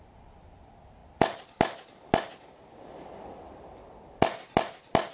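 Six handgun shots in two quick strings of three, the strings about three seconds apart, each shot followed by a short echo.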